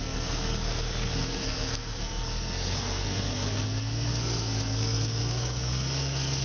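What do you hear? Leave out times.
Jeep Cherokee XJ's 4.0-litre straight-six engine running at low revs while the Jeep climbs a rock.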